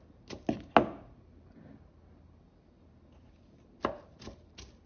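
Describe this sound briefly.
Kitchen knife chopping mango on a bamboo cutting board, dicing it finely: a few scattered knocks.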